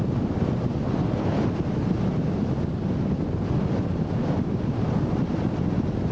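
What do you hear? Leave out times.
Ski boat's inboard engine accelerating hard from a start to pull a barefoot skier up on the boom.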